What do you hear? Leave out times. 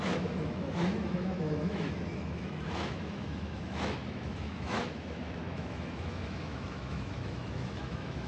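Monster truck engines rumbling steadily.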